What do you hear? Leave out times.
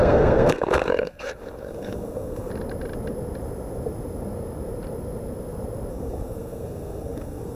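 Bixler 1.1 foam RC plane belly-landing in grass.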